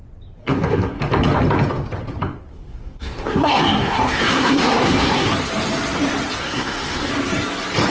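Toilet flushing: a rush of water that starts about three seconds in and runs on, after a shorter, fainter stretch of noise about half a second in.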